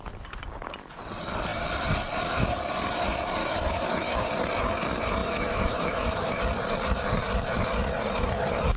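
Ice auger driven by a drill boring through thick lake ice: a steady motor whine with the blades grinding ice. It starts about half a second in and stops shortly before the end.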